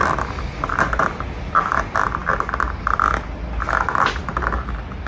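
Plastic roof molding strip on an Acura MDX being pried up by hand from its channel: a run of short scraping and rubbing noises, with a sharper click about one and a half seconds in.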